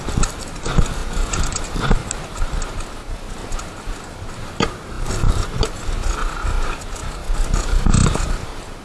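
Mountain bike clattering down a rough bike-park trail: irregular sharp knocks and rattles from the bike hitting bumps, over a steady rush of tyre and trail noise, with the hardest hits about half a second in and near the end.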